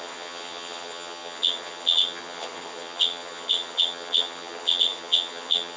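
Geiger counter clicking at random, uneven intervals, each click one detected count, while it measures a rain sample. The clicks start about one and a half seconds in, roughly a dozen of them, over a faint steady hum.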